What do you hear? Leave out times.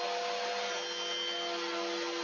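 Router on a router table running with dust extraction, its steady pitch shifting a little as wood is fed past the bit.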